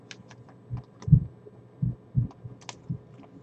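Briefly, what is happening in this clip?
Trading cards being handled on a table: scattered faint clicks and light taps, with a few soft thumps.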